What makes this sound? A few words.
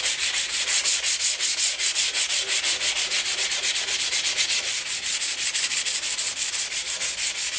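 metal file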